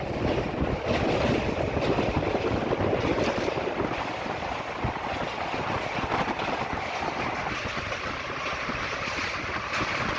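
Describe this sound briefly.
Passenger train running at speed, heard from on board: the steady noise of wheels on the rails, with continuous clatter over the track.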